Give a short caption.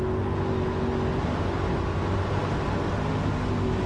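Onboard sound of a hypercar running flat out at very high speed: a loud, steady rush of wind and road noise over a drivetrain hum.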